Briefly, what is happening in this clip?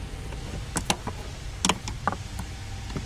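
Scattered metallic clicks and taps as long-nose pliers grip and work a spring hose clamp on the PCV hose, about half a dozen sharp ticks over a low steady hum.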